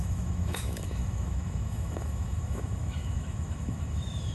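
Golf wedge striking a ball on a short pitch shot to the green: one crisp click about half a second in, over a steady low rumble and a faint high steady hum.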